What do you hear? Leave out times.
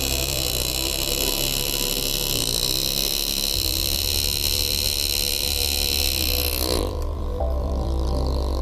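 Air-driven engraving handpiece cutting stainless steel.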